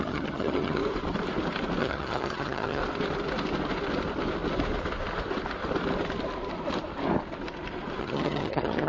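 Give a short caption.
Sur Ron X electric dirt bike rolling down a loose rocky mountain trail in regen mode, the motor braking the bike. The tyres crunch and the bike rattles over rock in a steady rush, with small knocks throughout and wind rumbling on the microphone.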